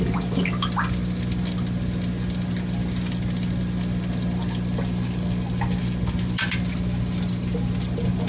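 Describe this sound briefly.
Goldfish aquarium water: faint, scattered small drips and splashes at the surface.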